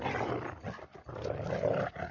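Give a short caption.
Two dogs, one a Kangal shepherd dog, growling almost without a break as they wrestle, the growls coming in rough stretches with short pauses between them.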